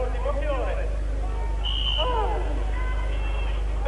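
Voices talking in the background over a steady low hum, with a brief high tone about two seconds in.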